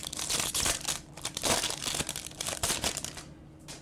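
Foil trading-card pack wrapper being torn open and crinkled, a loud crackling rustle that stops about three and a half seconds in, followed by a faint tick near the end.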